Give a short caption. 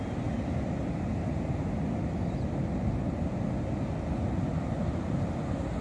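Steady roar of ocean surf breaking on a sandy beach, mixed with low wind rumble on the microphone.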